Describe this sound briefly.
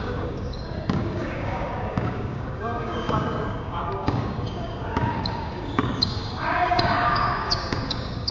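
A basketball being dribbled and bounced on a hardwood gym floor, with players' voices and calls across the court throughout.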